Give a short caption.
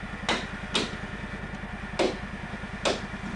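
A steady machine hum made of several fixed tones, like a running motor or engine. A few sharp knocks break in.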